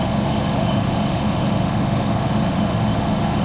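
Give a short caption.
Front-loading washing machine running on a cotton 40 °C cycle: a loud, steady motor hum with several held whining tones that do not change.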